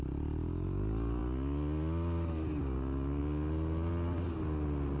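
Bajaj Pulsar NS200's single-cylinder engine accelerating hard. The pitch rises for about two seconds, drops sharply as the rider shifts up, then pulls steadily, with another brief dip about four seconds in.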